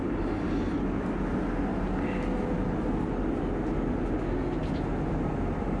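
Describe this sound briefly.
Cabin noise inside a Class 159 diesel multiple unit on the move: its underfloor Cummins diesel engines drone steadily under the rumble of the wheels on the rails.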